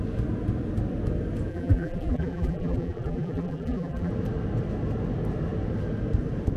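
Bakery machinery running with a steady low rumble, with faint ticks scattered over it.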